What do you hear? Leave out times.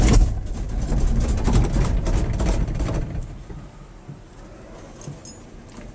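A 1974 Ford F-250's engine being cranked by the starter in two long bursts on a weakening battery, each begun with a sharp click, without catching.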